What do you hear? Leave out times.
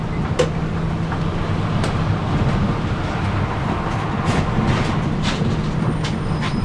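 Inside a city bus on the move: steady engine and road noise with a low hum and scattered small rattles.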